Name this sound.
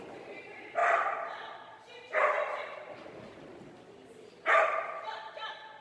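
dog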